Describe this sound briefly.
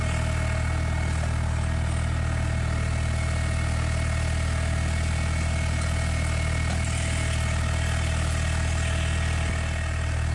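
Tractor engine running at a steady speed while it powers a hydraulic rotary weeding brush and a hilling plough cutting through vineyard soil.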